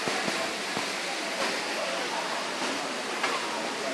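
A steady rushing noise, like running water, with the faint murmur of people's voices over it.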